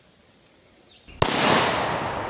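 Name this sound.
gunshot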